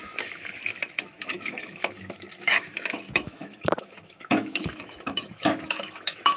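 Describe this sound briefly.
A metal spoon stirring meat korma gravy in an aluminium pressure cooker: repeated scraping and clinking of metal on the pot, with the wet sloshing of the gravy.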